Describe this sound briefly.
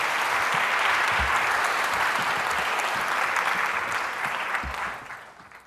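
Large audience applauding.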